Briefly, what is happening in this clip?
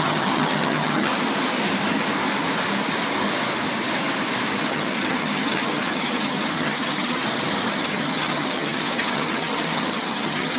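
Steady rain falling, with water dripping off the edge of a pergola roof.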